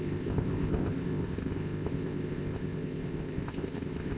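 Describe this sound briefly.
Jawa Perak's 334cc single-cylinder engine running steadily through its exhaust while the motorcycle is ridden, with wind noise over the microphone.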